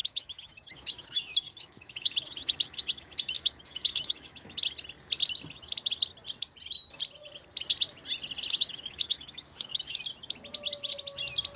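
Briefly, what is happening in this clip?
European goldfinch twittering: quick runs of high, rapid chirping call notes, broken by short pauses.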